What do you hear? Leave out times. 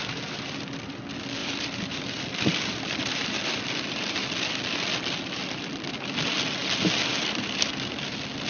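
Heavy rain falling on a moving car's windscreen and roof, heard from inside the cabin: a steady hiss scattered with sharp ticks of single drops striking the glass, over a low steady hum.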